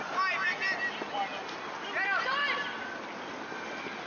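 Distant shouting voices at a football game: two short high-pitched yells, one about half a second in and one just after two seconds, over faint background crowd noise.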